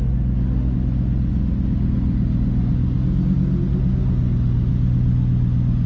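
Street traffic: a steady low engine hum, with a faint rising tone about two and a half seconds in.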